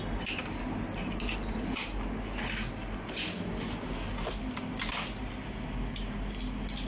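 Hard plastic parts of an Epson DS-1630 scanner's document feeder clicking and knocking as the feed-roller assembly is worked free by hand: a dozen or so short, irregular clicks, the sharpest a little under four and a half seconds in.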